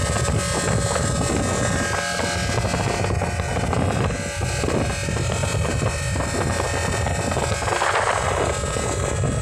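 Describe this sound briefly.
1800cc jet ski engine running steadily under way, with water rushing past the hull.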